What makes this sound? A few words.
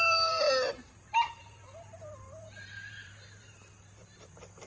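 rooster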